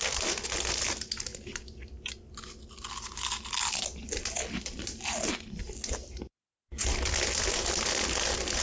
Taking snacks from the package and eating the snacks
bite, chips, crunch, eat, eating, feed, food, snack, snacks